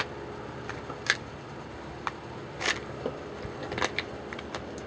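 Several short, sharp clicks and rustles close to the microphone, the handling noise of a handheld camera, over a faint steady drone.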